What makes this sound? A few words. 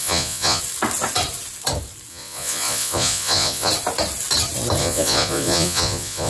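stir-frying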